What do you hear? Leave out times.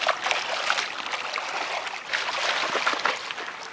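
Hands digging into wet mud and shallow water, squelching and splashing in uneven spells with small wet clicks.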